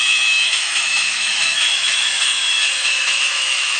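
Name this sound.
angle grinder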